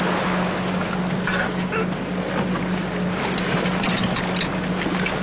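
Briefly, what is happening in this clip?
Scuba tank and diving gear handled and lifted out of a car's boot.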